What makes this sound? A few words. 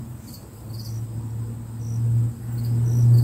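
cricket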